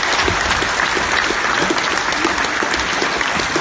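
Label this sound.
applause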